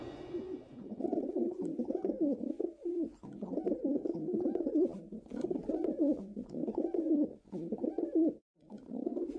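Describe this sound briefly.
Pigeon cooing.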